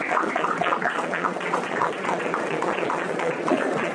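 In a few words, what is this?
applause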